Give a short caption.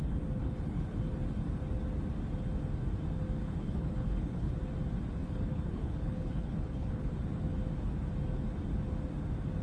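Airliner cabin noise in flight: a steady deep rumble with a faint even hum above it, unchanging throughout.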